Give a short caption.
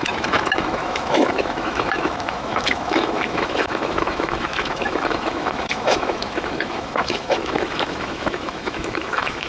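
Close-miked eating sounds: chewing on a mouthful of rice and saucy food. Short irregular clicks of chopsticks and a wooden spoon against a glass bowl come through at scattered moments.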